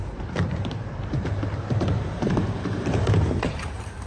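Skateboard wheels rolling with a low rumble over a riveted-panel skatepark deck, with scattered clacks of boards and one sharp board clack near the end, as a trick is popped or landed.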